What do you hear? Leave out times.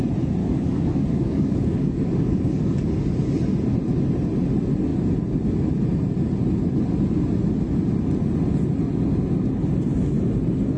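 Steady, low cabin roar of an Airbus A320-family jet airliner climbing after takeoff: engine and airflow noise heard from inside the passenger cabin, even and unbroken.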